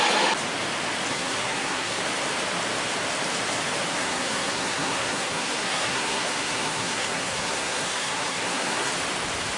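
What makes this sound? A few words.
train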